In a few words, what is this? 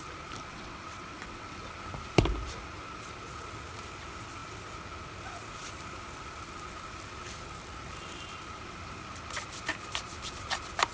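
scrub brush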